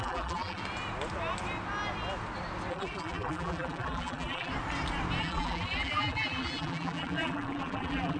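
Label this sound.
crowd voices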